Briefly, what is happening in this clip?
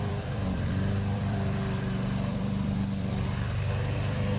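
Black Shark 800 remote-control tracked slope mower running steadily and mowing weeds, with its 764 cc two-cylinder gasoline engine at a steady working speed.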